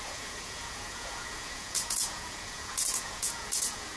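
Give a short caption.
Irregular sharp snaps of high-voltage sparks jumping in a homemade ion wind blower, single or in quick pairs with uneven gaps, over a faint steady high tone. The sparking appears when the blower's current is modulated to try to make it play sound.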